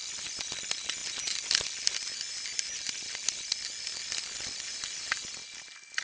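Sped-up sound of judo mats being laid: knocks and footsteps squeezed into a rapid, high-pitched clatter of ticks over a hiss. It cuts off suddenly near the end.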